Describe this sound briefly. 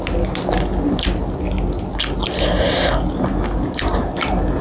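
Close-miked mouth sounds of a person eating rice, fish and curry by hand: chewing, lip smacks and frequent short crunchy clicks.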